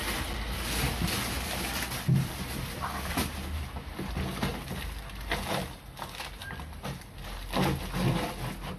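Handling noise from a length of 100 mm insulated flexible ducting being lifted and pushed into a round hole in an OSB box: rustling and bumping, with a sharp knock about two seconds in, another about a second later, and a couple of duller thumps near the end.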